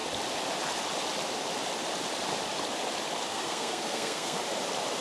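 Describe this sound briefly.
Fast-flowing mountain creek rushing over rocky riffles.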